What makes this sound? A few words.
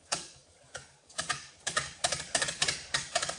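tractor engine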